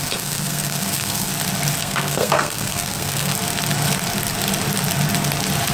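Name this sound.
wok frying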